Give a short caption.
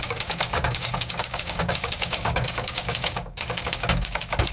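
Brother Deluxe 800T portable manual typewriter from 1975, being typed on. First come scattered clicks and knocks.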